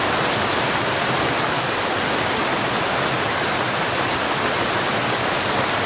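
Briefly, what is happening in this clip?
Flowing forest water rushing steadily: an even, unbroken hiss with no changes over the whole stretch.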